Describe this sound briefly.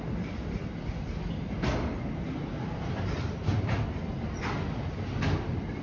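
Container wagons of a long freight train rolling past: a steady, loud rumble of steel wheels on rail.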